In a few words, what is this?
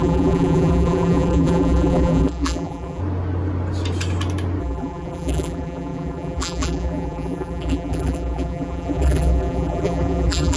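hand tools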